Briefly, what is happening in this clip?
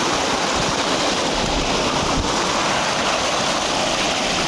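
Fast-flowing stream of glacial meltwater rushing over rocks.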